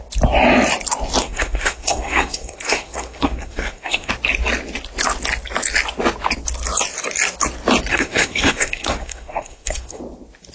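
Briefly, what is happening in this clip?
Close-miked eating sounds: chewing and crunching of air-fried makchang and garlic, with many small wet mouth clicks.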